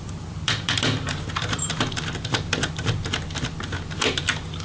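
Irregular light clicks and taps of a small screwdriver working against the plastic and metal parts inside an opened laptop's bottom case, a few of them sharper than the rest.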